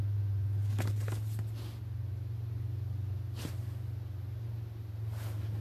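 A steady low hum or rumble, with a few faint light clicks or rustles about a second in, near the middle and near the end.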